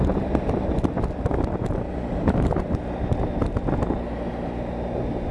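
Wind buffeting a helmet-mounted Drift Ghost S action camera's microphone on a moving motorcycle at steady road speed, over the low, steady drone of the bike's engine and tyres.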